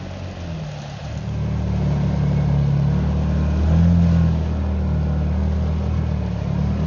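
Can-Am Defender side-by-side's engine running under load while wading through a pond, its pitch rising and falling with the throttle, over the rush of water churning against the body. It gets louder about one and a half seconds in.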